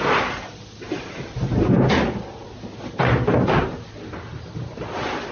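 A large, stiff side of natural-colour leather being folded on a wooden workbench: it rustles and flaps, with a loud slap onto the table about two seconds in and two more in quick succession a little over a second later.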